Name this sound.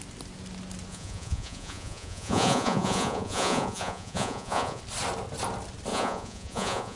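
sticks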